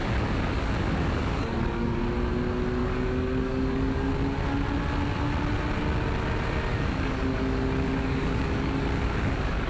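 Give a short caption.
Kawasaki Z900 inline-four engine pulling at highway speed in top gear.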